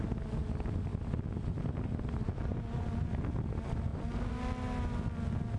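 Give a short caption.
DJI Phantom quadcopter's motors and propellers buzzing, heard from the camera on the drone itself, with wind noise on the microphone. The buzz holds a steady low pitch while its higher tones drift up and down as the drone manoeuvres.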